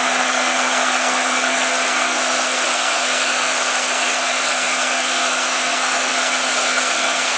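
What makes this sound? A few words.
hair dryer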